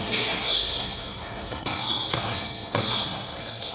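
A basketball bouncing on a hard court floor a few times, with high, short squeaks of sneakers on the court.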